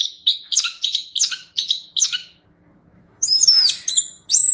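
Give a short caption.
Chestnut-capped thrush (anis kembang) singing a fast, continuous stream of varied chirps, trills and whistles.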